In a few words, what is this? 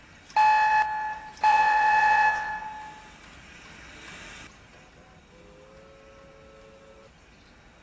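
steam whistle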